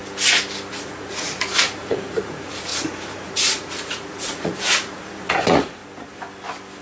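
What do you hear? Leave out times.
Knocks and clicks as a router and its fence are set on a plywood panel.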